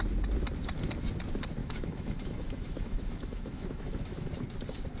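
Shetland pony's hooves clip-clopping on a tarmac road as it pulls a cart, with wind rumbling on the microphone.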